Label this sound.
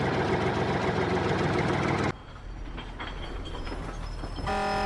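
vehicle horn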